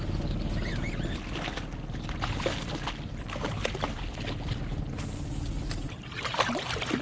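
Boat motor running steadily, then dropping away about six seconds in, while water splashes and slaps as a hooked striped bass thrashes at the surface beside the boat.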